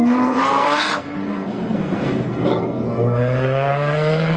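A sports car's engine accelerating hard away from the meet. Its revs climb, break off about a second in with a brief dip, then climb again from a lower pitch, as when it shifts up a gear.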